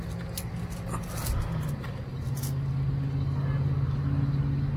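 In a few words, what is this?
seed pods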